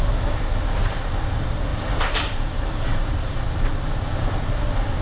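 Storm wind buffeting the microphone as a heavy, fluctuating rumble under a steady rushing noise, with a brief louder hiss about two seconds in.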